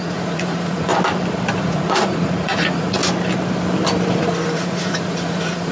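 A handful of light, irregularly spaced clicks and taps as a small wooden model boat hull is handled and turned in the hands, over a steady low hum.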